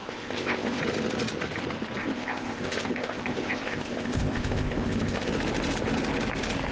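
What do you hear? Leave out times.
Bicycle rolling over a rough trail: steady tyre and rushing-air noise with frequent rattles and knocks from the bike.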